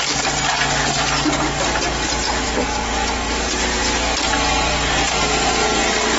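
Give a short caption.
Scattered scraping, rustling and clicks of someone crawling through a dirt tunnel with the camera in hand, over a steady low hum.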